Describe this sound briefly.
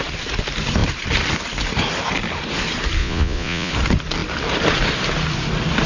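Handling noise of the camera brushing and knocking against leaves and branches as a person climbs through a tree: dense rustling with many knocks and low thumps.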